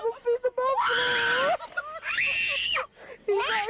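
A woman screaming and laughing: two long, high-pitched shrieks, the first about a second in and the second just after two seconds, with shorter bursts of laughing voice around them.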